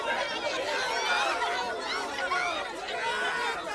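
A crowd of mostly women shouting and talking over one another at once, a dense, steady babble of raised voices during a pushing scuffle with police.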